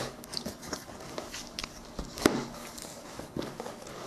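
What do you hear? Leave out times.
Cardboard box and packaging being handled and opened.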